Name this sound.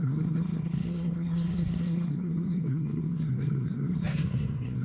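vehicle engine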